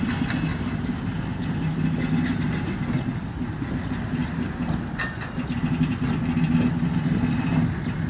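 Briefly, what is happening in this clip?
Freight wagons of a container train rolling past at a steady pace: a continuous low rumble of wheels on rail, with scattered clicks and clacks from the wheels.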